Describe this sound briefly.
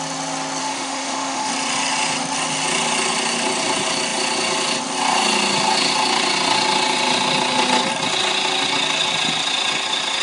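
Electric wood lathe running with a steady motor hum while a gouge cuts into the spinning wooden bowl, a scraping hiss of shavings coming off.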